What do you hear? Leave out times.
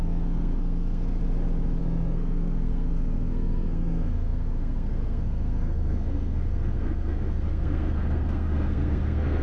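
Robinson R44 helicopter's six-cylinder piston engine and rotor running steadily on the ground before lift-off, a loud low drone heard from inside the cabin.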